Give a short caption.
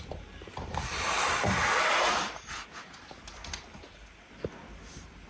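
Kittens at play: light scattered clicks and taps of paws and claws on a wooden floor and metal birdcages.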